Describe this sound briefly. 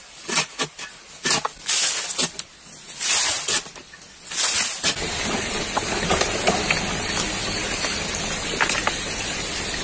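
A small hoe chopping into soil and leaf litter.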